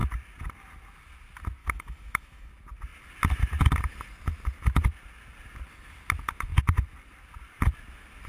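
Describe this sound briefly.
Snowboard sliding and carving over snow: a scraping hiss that swells and fades with the turns, broken by many irregular knocks and thumps as the board chatters over bumps, with wind rumbling on the GoPro's microphone.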